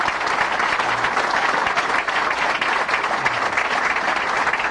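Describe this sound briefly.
Audience applauding.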